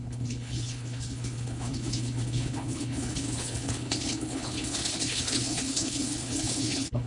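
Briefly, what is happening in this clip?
Top-loading washing machine filling.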